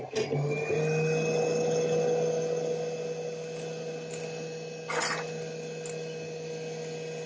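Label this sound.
electric motor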